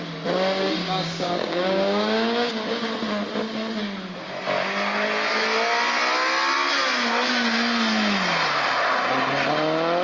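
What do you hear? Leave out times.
Tuned Autobianchi A112's small inline-four engine being revved hard and let off again and again.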